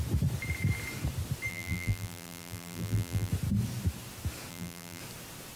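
Irregular muffled low thumps and knocks in a room, fading out near the end, with two brief faint high tones about a half and one and a half seconds in.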